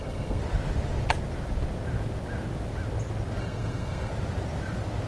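Distant birds calling in short, repeated notes about every half second, over a low steady rumble. A single sharp click comes about a second in.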